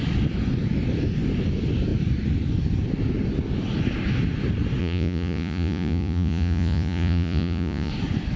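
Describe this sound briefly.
Eurofighter Typhoon's twin EJ200 turbofan jet engines running as the fighter taxis and lines up, a steady low jet noise with a hiss on top.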